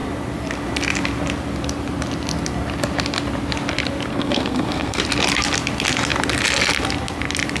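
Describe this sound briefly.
Clear plastic packaging crinkling in irregular bursts, with light clicks, as a pair of plastic cycling sunglasses is handled and set down on its bag.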